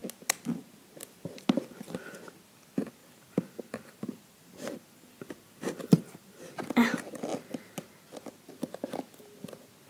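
Scissors clicking and scraping at the edge of a cardboard shipping box, with scattered taps and rustles from hands handling the cardboard. The sounds come irregularly, with a sharp click a little past halfway and a short rustle soon after.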